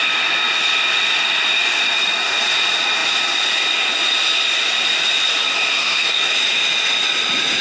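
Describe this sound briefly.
F-35 fighter's single F135 turbofan jet engine running at taxi power: a steady rushing jet noise with a high, even whine.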